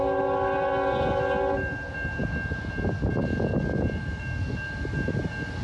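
Air horn of an approaching CN diesel freight locomotive sounding a steady multi-note chord, cutting off about two seconds in. After that, a quieter, uneven rumble.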